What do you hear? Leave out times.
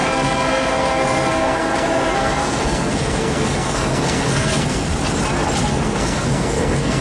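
Passenger train rolling along the track, heard from aboard a coach, with a steady rumble of wheels on rail.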